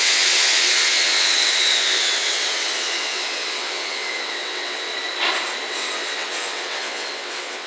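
Wheels of a slow-moving rail-carrying works train (Chiki 5500 flatcars behind an EF65 electric locomotive) squealing over a steady rolling rush: a high squeal that slides down in pitch over the first four seconds, then holds a steadier high tone. A single sharp clank about five seconds in.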